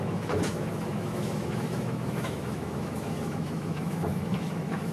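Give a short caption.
40 hp Yanmar marine diesel engine running steadily, heard as a low hum from inside the boat's cabin, which shows how loud the engine is below deck.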